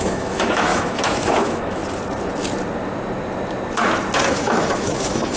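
Steel chain rattling and clinking in several short bursts as a homemade tire chain is pulled over the top of a tractor's rear tire, the loudest burst about three and a half seconds in.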